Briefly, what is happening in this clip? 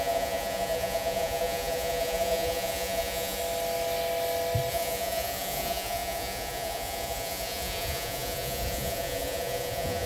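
Car-wash spray lance spraying snow foam onto a car.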